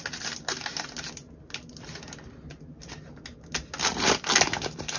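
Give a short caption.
The cellophane wrapper of a trading-card cello pack crinkling and tearing as it is pulled open by hand.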